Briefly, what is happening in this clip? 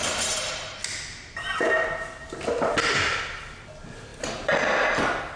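Loaded barbell and plates hitting the gym floor.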